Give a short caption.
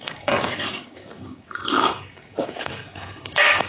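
Eating rice and meat curry by hand: fingers scooping and mixing rice on a plate, with irregular clicks and scrapes against the plate and mouthfuls being chewed.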